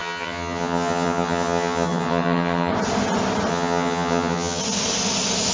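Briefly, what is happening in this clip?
Compressed-air paint spray gun hissing as it sprays coating onto an aircraft panel, over a steady background hum.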